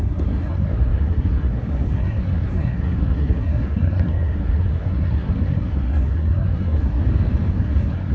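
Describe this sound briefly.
Road and wind noise inside a moving car: a loud, fluttering low rumble.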